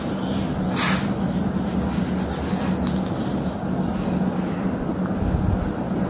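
Oil pastel rubbing on drawing paper in small colouring strokes, faint, with one sharper scratch about a second in, over a steady low hum.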